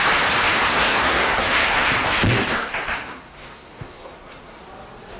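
Audience applause, loud at first and dying away about two and a half seconds in.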